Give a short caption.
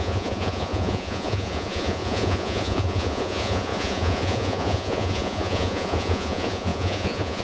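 Narrow-gauge steam train heard from aboard while it runs: a steady rumble and running noise from the carriage and wheels.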